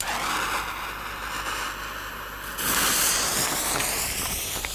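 A gas lighter clicks on and hisses as its flame is held to the fuse of a firework mine tube; about three seconds in the fuse catches and burns with a louder spitting hiss of sparks.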